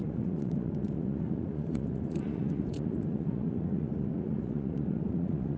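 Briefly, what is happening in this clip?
Steady cabin noise of a Boeing 787-9 airliner in flight: an even, deep rush of air and engine noise. A few faint clicks and rustles come from an amenity kit pouch and its contents being handled.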